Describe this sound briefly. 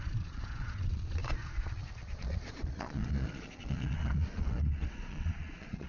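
Wind buffeting the microphone over the rumble of a mountain bike's tyres rolling along a dirt road.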